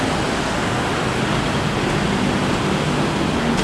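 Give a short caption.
Steady road traffic from cars and motorcycles below.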